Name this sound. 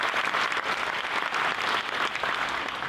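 applause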